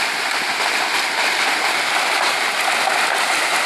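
Heavy rain and hail pouring down: a steady hiss broken by scattered sharp ticks of impacts.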